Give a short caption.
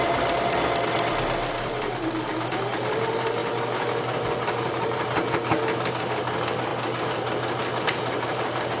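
Domestic electric sewing machine running steadily, its needle stroking rapidly as it stitches a long seam in ripstop nylon.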